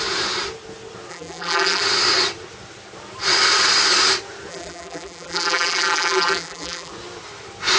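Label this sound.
breath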